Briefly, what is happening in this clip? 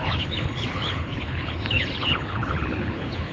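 Many small birds chirping and calling over a steady low outdoor background noise.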